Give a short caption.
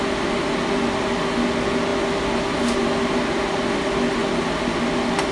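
Steady hum and whir of an AlphaTIG inverter welding machine switched on and idling, its cooling fan running, before the arc is struck.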